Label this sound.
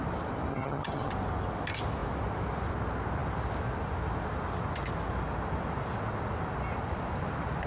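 sword blades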